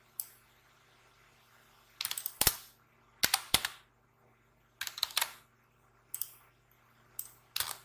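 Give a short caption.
Sharp clicks of a computer mouse and keyboard, some single and some in quick clusters, about a dozen spaced irregularly, over a faint steady electrical hum.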